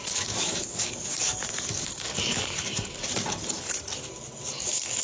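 Paper being folded and creased over and over into a thick stick: irregular crinkling and rustling, dying away about half a second before the end.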